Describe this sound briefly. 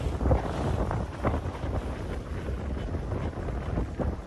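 Wind buffeting the microphone on the deck of a sailing yacht under sail, a loud, steady rumbling rush with irregular gusts, over water splashing along the hull.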